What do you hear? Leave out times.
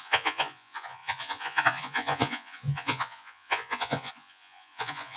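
Typing on a computer keyboard.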